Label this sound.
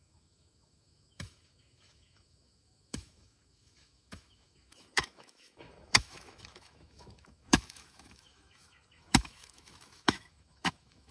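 chopping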